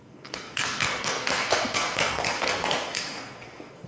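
Audience applauding, beginning about half a second in and fading out before the end.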